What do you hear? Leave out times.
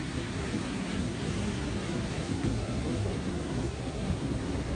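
Ocean surf washing up on a sandy beach, with wind buffeting the microphone.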